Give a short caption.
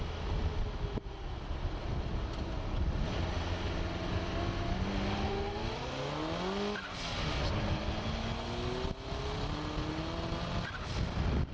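Turbocharged truck engine pulling hard through the gears, with steady wind rumble on the microphone.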